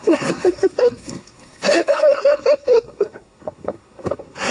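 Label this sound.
car engine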